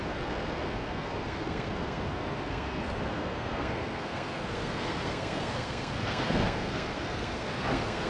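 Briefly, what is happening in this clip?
Ocean surf breaking and washing around rocks: a steady wash of churning white water.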